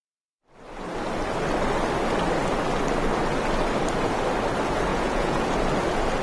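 Silence, then a steady rushing noise like heavy rain or static fades in about half a second in, holds evenly, and cuts off abruptly at the end.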